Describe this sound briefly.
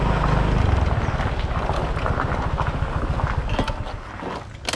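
Motor scooter engine running with its tyres rolling on gravel.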